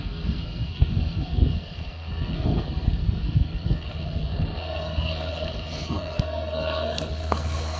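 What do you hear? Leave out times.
Beach ambience.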